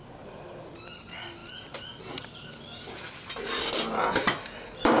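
Small birds chirping in the background with a few knocks. From about three and a half seconds in, a louder rustling clatter as a loaded wheelbarrow is taken by its handles.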